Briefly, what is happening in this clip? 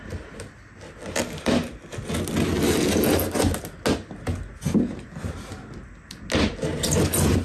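A large cardboard box and its packaging being handled and opened.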